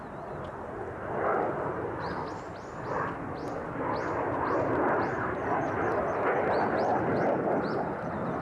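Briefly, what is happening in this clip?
Loud jet noise from an F-4EJ Phantom II's twin J79 turbojets as the jet flies past.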